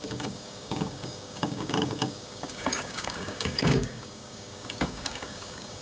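Soldering iron and solder wire being worked along the pins of a small surface-mount chip on a circuit board: quiet scattered taps and scrapes, with one sharper click about three and a half seconds in.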